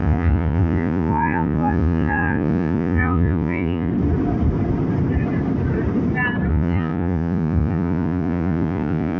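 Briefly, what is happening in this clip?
Automatic tunnel car wash heard from inside the car: a steady, loud rush of noise from the wash equipment working over the car.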